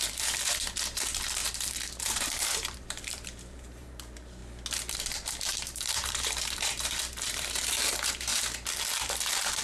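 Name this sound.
plastic wrapper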